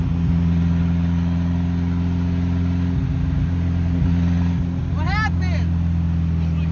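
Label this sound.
car engine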